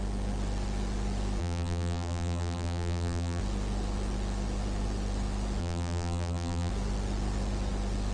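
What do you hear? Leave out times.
Steady electrical hum with hiss, unchanging and with no other sound.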